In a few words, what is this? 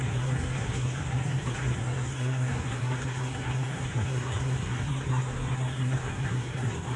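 frying oil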